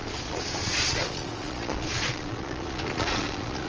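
Soft, scattered rustling and brushing noises as a person handles the front end of a car, over a steady low hum of room tone.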